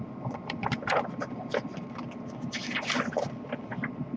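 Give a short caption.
Pages of a paper booklet being handled and turned: soft rustles and small clicks.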